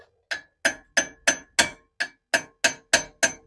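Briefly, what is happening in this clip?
Hammer striking the nuts on the wheel studs of a 100 series Land Cruiser's drive flange.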